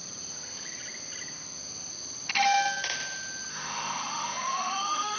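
A sharp shot from a Semar Neo FL PCP air rifle a little under two and a half seconds in, with a brief ringing after it and a second sharp crack about half a second later. Insects drone steadily throughout, and a rising whine comes in near the end.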